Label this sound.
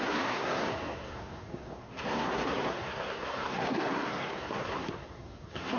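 sea waves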